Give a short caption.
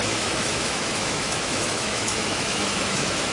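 Steady rain falling on stone pavement, an even hiss with a few scattered drop ticks.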